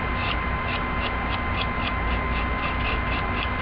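Steady low electrical hum and hiss with two thin, steady high whines, and over them a run of soft, quick ticks, about three or four a second.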